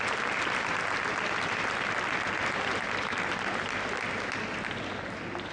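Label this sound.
crowd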